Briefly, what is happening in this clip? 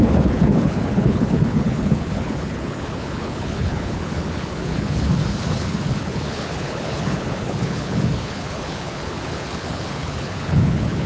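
Steady rain with thunder rumbling low several times.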